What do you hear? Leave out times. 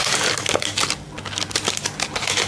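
A Panini sticker packet being torn open by hand, the wrapper crinkling and tearing. One sharp crackle comes first.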